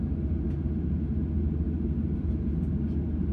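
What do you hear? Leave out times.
Boeing 737 jet engines heard from inside the cabin, a steady low rumble at ground power.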